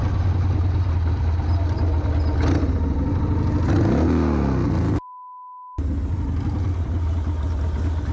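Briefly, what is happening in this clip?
Motorcycle engine running and revving, heard from an on-bike rider camera with wind noise on the microphone.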